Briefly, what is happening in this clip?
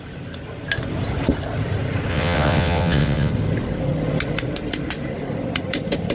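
Metal tool clinking and scraping against a motor stator and its old burnt copper windings as they are pried out: runs of sharp clicks and taps, over a low background rumble.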